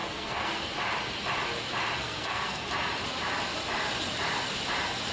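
Large-scale model train, a New York Central diesel locomotive pulling boxcars, running along an elevated outdoor track, with a regular beat about twice a second.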